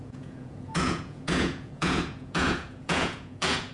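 Small sledgehammer striking a chisel to knock old ceramic tile off a kitchen countertop: six sharp blows about half a second apart, starting about a second in, each with a brief ring.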